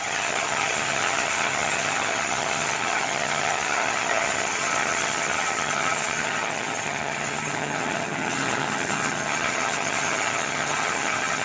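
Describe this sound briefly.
Wood-Mizer sawmill's Kubota diesel engine running steadily.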